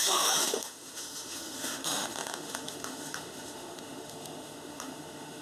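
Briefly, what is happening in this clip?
Crinkling, rustling handling noise.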